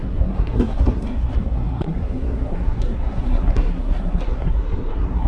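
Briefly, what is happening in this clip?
Inside the cab of a VDL city bus on the move: steady engine and road rumble, with scattered clicks and rattles.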